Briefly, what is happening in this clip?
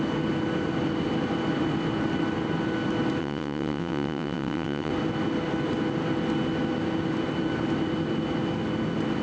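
Cabin noise inside a Boeing 737-800 on descent: the steady hum of its CFM56-7B turbofan engines, with several held tones over a constant rush of air.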